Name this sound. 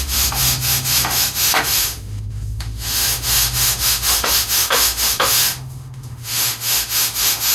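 sanding bar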